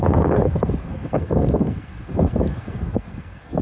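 Wind gusting across the microphone in irregular buffets, heaviest in the low rumble.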